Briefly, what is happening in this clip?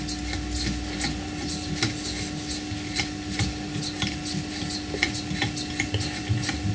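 Colchester lathe compound slide's feed screw being unwound by hand out of its nut: quiet, irregular metallic rubbing with light ticks as the steel thread turns.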